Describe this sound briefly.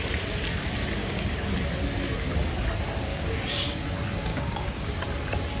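Steady hiss of water, slowly fading.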